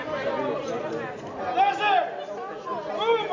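Crowd chatter: many people talking at once, overlapping voices with no single speaker standing out.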